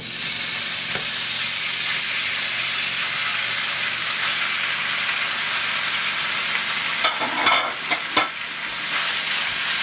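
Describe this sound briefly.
Thin-sliced raw beef hitting preheated cooking oil in a nonstick frying pan.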